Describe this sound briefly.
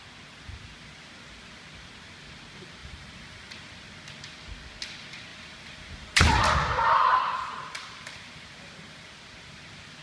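Kendo sparring.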